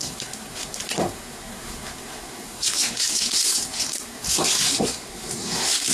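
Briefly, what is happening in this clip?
A long knife sawing through a cream-filled chocolate sponge cake in four bouts of strokes, with a rasping, crinkling sound from the crust and the paper sheet beneath and a few sharp knocks of the blade.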